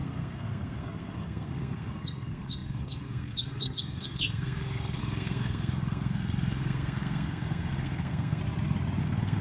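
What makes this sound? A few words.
saffron finch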